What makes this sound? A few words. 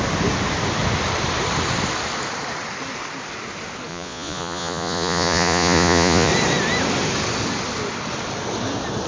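surf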